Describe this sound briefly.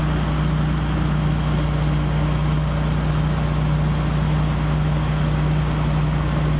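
Diesel engines of two John Deere tractors working in tandem through deep mud, a steady drone with a constant low hum that does not change pitch.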